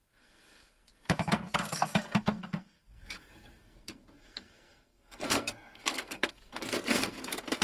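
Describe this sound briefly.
Metal hand tools clattering and clinking as they are handled and packed into a box or bucket.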